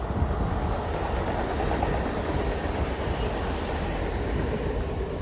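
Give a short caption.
Pågatåg electric multiple unit (Alstom Coradia Nordic X61) pulling into the station, a steady rumble with a faint whine from its running gear as it draws alongside the platform.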